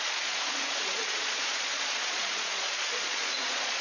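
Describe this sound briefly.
Steady rushing hiss of running water, with no break or change, and faint indistinct voices underneath.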